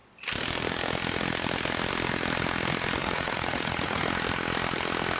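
Hercules brushless half-inch high-torque impact wrench hammering continuously in a torque-test rig: a fast, steady rattle of impacts that starts about half a second in and runs for about five seconds.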